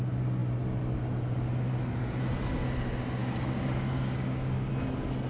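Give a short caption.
Snowmobile engine running steadily at travelling speed.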